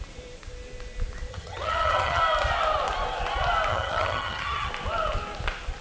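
A faint, distant voice talking, from about two seconds in to near the end, too indistinct to make out words.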